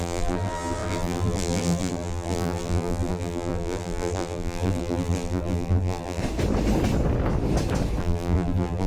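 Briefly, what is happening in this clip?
Moving Indian express passenger train heard from a coach window: a steady rumble with wheels clattering over rail joints and points.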